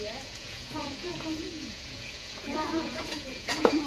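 Fresh bamboo shoots being shredded by hand with pronged scraping combs over a metal bowl, giving a steady rasping hiss. A single sharp clink comes near the end.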